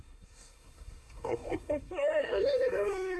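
A toddler's voice making high-pitched, drawn-out sounds without words. The sounds start about a second in, with a long held note near the end.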